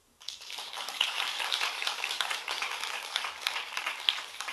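Applause: many people clapping, starting about half a second in and dying away near the end.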